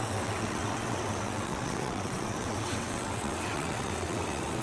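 Steady low mechanical hum and rumble, like an engine or road traffic running continuously in the background.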